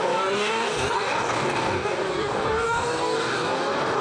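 Several 2015 Formula One cars, with 1.6-litre turbocharged V6 hybrid engines, running past in a group. Their overlapping engine notes keep rising and falling in pitch through gear changes, and one climbs sharply about a second in.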